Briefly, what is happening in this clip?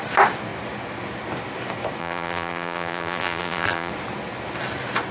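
Fingertips dabbing and rubbing paint onto a small stretched canvas: faint, scattered taps and scratchy rubbing.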